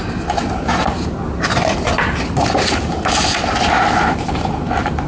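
A page of a hardcover picture book being turned, the paper rustling and crackling in a few quick bursts in the middle.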